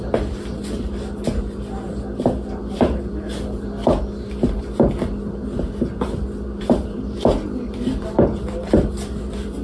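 Wooden spoon knocking and scraping against a mixing bowl while stirring a thick pie-crust dough: about a dozen short knocks, roughly one or two a second, over a faint steady hum.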